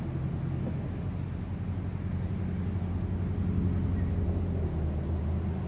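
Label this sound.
engine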